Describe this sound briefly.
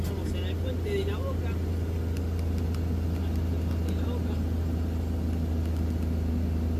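Mercedes-Benz truck's diesel engine running steadily at highway speed with road noise, heard from inside the cab.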